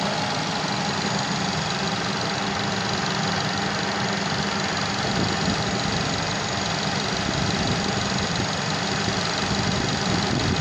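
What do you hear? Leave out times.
2017 Nissan X-Trail's 2.5-litre QR25 four-cylinder petrol engine idling steadily, heard close up in the open engine bay.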